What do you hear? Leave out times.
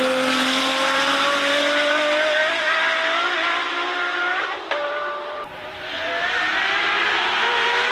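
Ferrari 599XX Evo's naturally aspirated V12 engine at high revs, its pitch rising and falling through gear changes, with a few sharp pops.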